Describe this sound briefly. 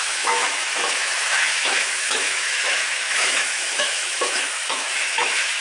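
Diced pork belly sizzling in a metal wok as a metal spatula stirs and scrapes it around.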